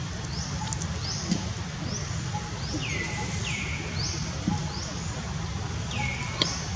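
Repeated high-pitched rising chirps, about one or two a second. A few falling squeal-like calls come midway and again near the end, over a steady low background rumble.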